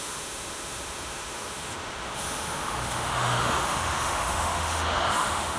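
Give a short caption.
Aerosol spray-paint can spraying onto asphalt.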